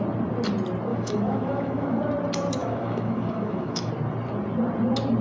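Crisp crunches of breaded fried chicken being bitten and chewed: about seven short, sharp crackles at uneven intervals, over a steady low hum.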